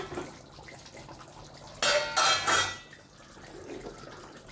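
Metal kitchenware clattering briefly: about three quick ringing knocks in a row, about two seconds in, against a low steady background.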